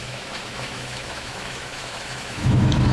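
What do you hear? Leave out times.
Thick pav bhaji masala simmering in a kadai, faintly bubbling and popping.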